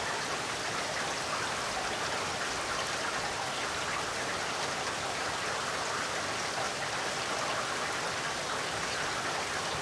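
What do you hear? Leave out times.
Heavy rain falling steadily, a dense even hiss of drops on surfaces.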